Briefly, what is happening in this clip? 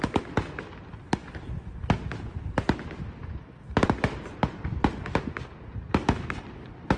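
Fireworks display: a rapid, unbroken run of sharp bangs and pops.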